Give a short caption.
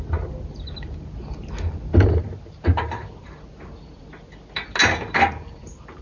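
Scattered knocks and clunks from hand work on a snow plow's frame, about half a dozen of them.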